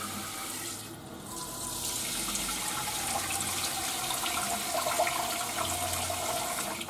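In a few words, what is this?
water tap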